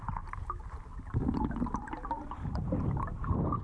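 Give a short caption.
Muffled underwater noise of river water and gurgling air bubbles, picked up through a GoPro's waterproof housing, with scattered clicks and knocks.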